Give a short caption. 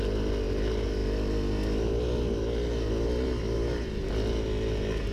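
Honda CRF250L's single-cylinder four-stroke engine running under way on a dirt track, its pitch wavering up and down with the throttle.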